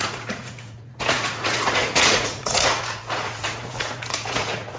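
Stiff paper protective wrap on a new laptop being pulled off by its tab and handled: a run of irregular paper rustles and crinkles, loudest about two seconds in.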